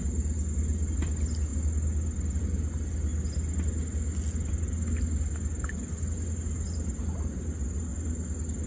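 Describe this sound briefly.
A steady high-pitched insect drone over a low, steady rumble.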